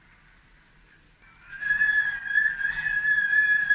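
Storm wind whistling through closed window shutters: a steady high whistle comes in about two seconds in and holds.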